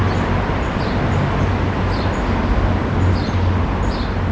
In den Kleingärten rund um das Nagelhaus, einer der letzten Liegenschaften aus dem 19. Jahrhunderts in diesem Stadtgebiet, haben sich Städter niedergelassen: Stadtvögel, ihr Gesang ist ohrenbetäubend. Stadtvögel singen lauter als Landvögel, darüber kann hier kein Zweifel bestehen. Der Verkehrslärm der viel befahrenen Ausfallstrasse ist in längeren Perioden rhythmisiert, gegeben durch die Phasen der Ampeln. Keine Grüne Welle. Plötzlich surrt eine fette Fliege durch das Klangbild.
Art and the City: Pierre Haubensak (Netz, 2011)